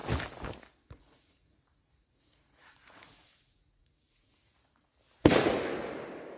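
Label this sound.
firecracker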